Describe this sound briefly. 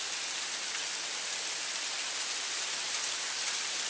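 Heavy thunderstorm rain falling steadily, a dense even hiss of drops on roofs and pavement.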